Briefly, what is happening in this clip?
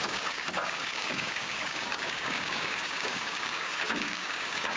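Heavy rain mixed with hail beating down on a road and grass verge: a steady, dense downpour hiss with many scattered sharp ticks of hailstones striking.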